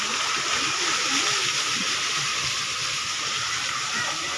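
Steady hiss of a plaza fountain's jets splashing into its basin.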